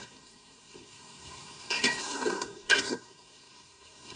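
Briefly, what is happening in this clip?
Spatula stirring sliced onions in a metal pot, scraping across the pan bottom in several short bursts of strokes, with a steady low sizzle of the onions frying in oil between them.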